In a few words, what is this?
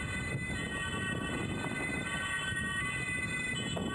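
siren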